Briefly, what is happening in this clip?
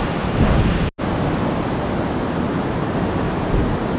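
Ocean surf and wind buffeting the microphone.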